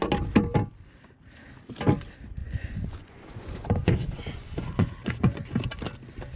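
Irregular knocks, clicks and clatter of a large bass being handled on a plastic measuring board against a kayak's deck.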